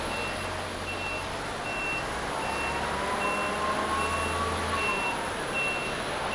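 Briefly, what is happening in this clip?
Jet engines of an Airbus A350-900 running steadily as the airliner rolls along the runway.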